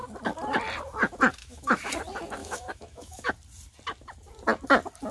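A flock of chickens clucking in many short, overlapping notes as they peck at food.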